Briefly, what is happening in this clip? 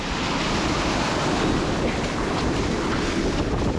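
Wind buffeting the microphone over the steady rush of surf washing up the beach.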